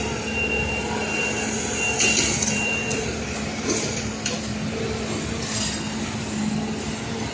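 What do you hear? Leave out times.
Engine of a railroad maintenance-of-way machine running as it creeps along the track, its backup alarm beeping in a steady series.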